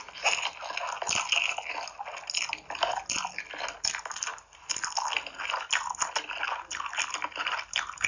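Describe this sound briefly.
Close-miked mouth sounds of someone slurping and chewing saucy noodles.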